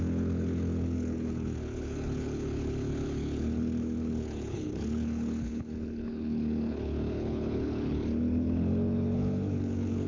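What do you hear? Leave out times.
ATV engine running while riding, its revs rising and falling several times as the throttle is opened and eased.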